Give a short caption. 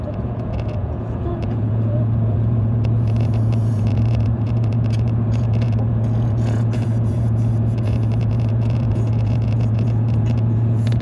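Steady low engine and road drone heard from inside a moving car.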